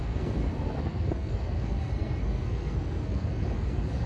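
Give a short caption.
CSX freight train cars rolling across a steel truss bridge: a steady, heavy rumble of wheels on rails and bridge steel.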